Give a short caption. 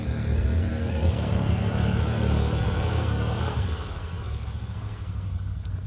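Quad (ATV) engines running and revving as the quads push through deep mud and slush.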